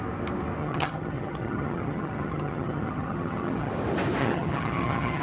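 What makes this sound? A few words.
machinery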